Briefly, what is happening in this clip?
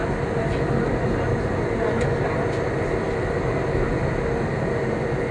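Electric rack-railway railcar of the Gornergratbahn running downhill, heard from inside the car.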